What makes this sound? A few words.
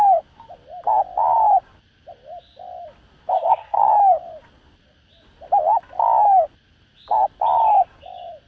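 dove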